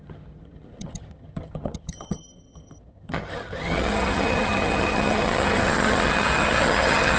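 A few clicks and knocks of parts being handled, then about three seconds in a disassembled electric heat gun's fan motor switches on. It spins up with a rising whine that settles into a steady high whine over a rush of air and a low hum. The fan is running out of its housing, so its air blows out the back.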